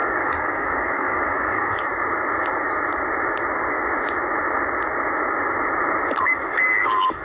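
Shortwave band static hissing from a Tecsun PL-990x's speaker in upper sideband mode, narrow and thin-sounding, as the receiver is tuned down the band around 13.8 MHz. Near the end a couple of brief whistling tones come through as the tuning passes signals.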